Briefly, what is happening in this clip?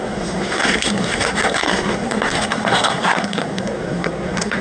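Disposable aluminium foil pie pan crinkling as its cut side is folded down, with a small spatula clicking and scraping against the foil and crust. It comes as scattered crackles and sharp clicks.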